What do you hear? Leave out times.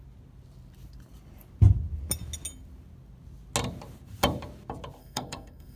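A wrench turns a nut on a bolt, drawing a new bushing into a steel fitting and pushing the old bushing out. It gives a run of irregular metal clicks and clinks.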